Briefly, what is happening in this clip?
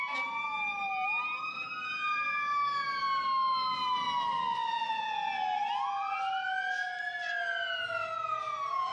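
Several emergency-vehicle sirens wailing at once, their slow rising and falling tones overlapping.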